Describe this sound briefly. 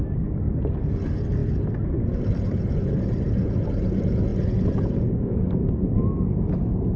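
Open-water ambience from a kayak: a steady low rumble with a faint hum.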